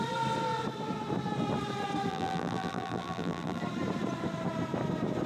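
Fire truck siren winding down in one long, slowly falling tone, heard from aboard the truck over the rumble of the ride and the wind.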